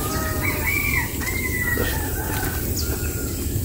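A rooster crowing faintly: one drawn-out crow lasting about two seconds in the first half, over a low steady outdoor background.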